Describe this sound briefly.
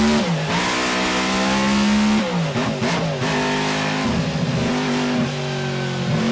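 The 1.5-litre supercharged V16 engine of a 1953 BRM V16 Mk2 racing car at full cry, plausibly recorded on board.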